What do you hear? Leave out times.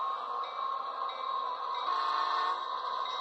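Tsunami2 sound decoder in an HO-scale Athearn CF7 model diesel locomotive sounding its horn in four blasts, the last the longest, played through the model's small onboard speaker. The decoder's steady diesel engine sound runs underneath.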